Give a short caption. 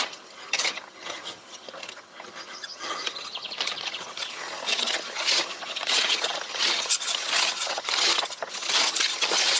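Footsteps crunching on the gravel ballast of a railway track at a steady walking pace.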